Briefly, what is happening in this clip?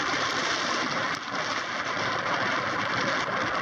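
Bicycle riding along a sand-covered path in strong wind: a steady loud rush of wind over the microphone mixed with the tyres hissing over sand and grit, with a few faint ticks.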